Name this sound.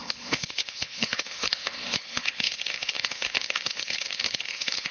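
hydrogen combustion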